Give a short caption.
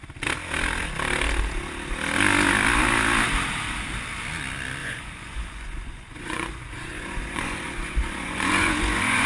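Motocross bike engine heard from a camera mounted on the bike, revving up and falling back again and again as the throttle opens and closes around the dirt track.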